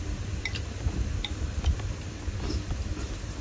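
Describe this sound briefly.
Chopsticks clicking against the rim of a ceramic bowl as food is pushed into the mouth.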